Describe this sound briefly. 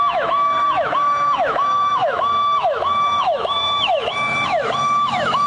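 Fire truck sirens.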